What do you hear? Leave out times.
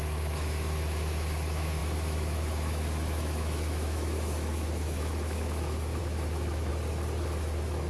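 Cessna 182 single-engine piston engine and propeller running at steady high power, heard from inside the cabin as a loud, even drone with a deep hum, during the takeoff roll on a grass runway.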